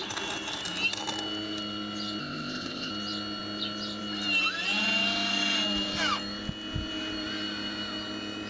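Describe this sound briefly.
Electric-driven hydraulic pump and motors of a radio-controlled Hitachi Zaxis 870 scale model excavator whining steadily.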